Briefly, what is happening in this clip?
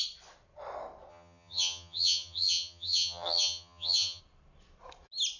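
Baby chicken chick peeping.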